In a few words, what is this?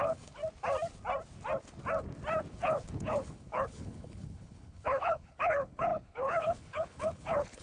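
beagle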